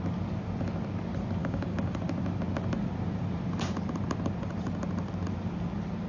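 Graphite drawing pencil tapping and scratching lightly on paper in many small, irregular clicks as a portrait is stippled in dots, over a low steady hum.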